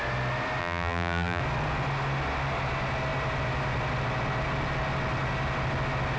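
Quadcopter drone's electric motors and propellers whining steadily in flight, the pitch drifting gently up and down as it manoeuvres, over a dense hiss and a low hum.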